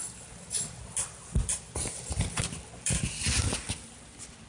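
Rustling, scraping and clicking of a phone being handled and moved, with a dull thump about one and a half seconds in and a few softer knocks near the three-second mark.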